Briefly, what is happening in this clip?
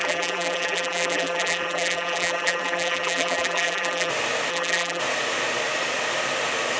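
Hand-held hot-air blower running steadily with a loud rushing noise.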